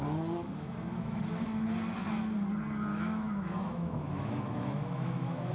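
Dirt-track race car engines revving hard, their pitch rising and falling again and again through gear changes and corners, with more than one engine heard at once.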